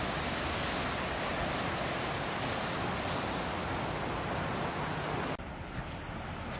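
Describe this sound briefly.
Steady rush of fast-flowing floodwater from a swollen river.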